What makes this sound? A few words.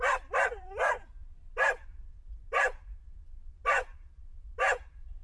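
dog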